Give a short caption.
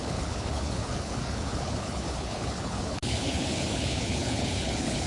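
Muddy floodwater spilling over a concrete weir and rushing through rocky rapids: a steady, loud roar of water.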